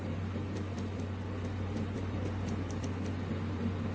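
Automatic corrugated metal hose welding machine running during a weld: a steady electrical hum from the arc and welding power source, with faint high ticks now and then.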